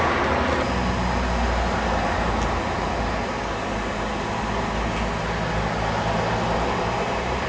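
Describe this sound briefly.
Steady rumble and hiss from trains standing at a station platform.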